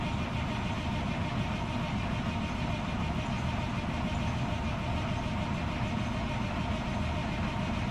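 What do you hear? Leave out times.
Freightliner Columbia heavy truck's diesel engine idling steadily.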